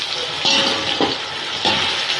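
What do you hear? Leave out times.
Sliced onions and ginger-garlic paste sizzling as they fry in ghee, while a slotted metal spatula stirs them and scrapes the bottom of a large metal pot in about four strokes.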